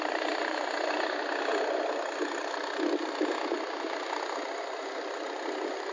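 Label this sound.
tractor engine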